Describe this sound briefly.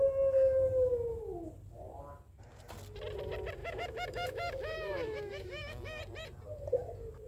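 Domestic collared dove of the puter pelung type cooing.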